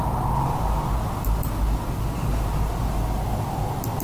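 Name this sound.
computer keyboard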